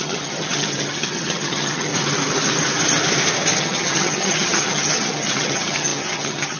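Street traffic noise: a vehicle engine running close by, a steady rumble with scattered light clicks over it.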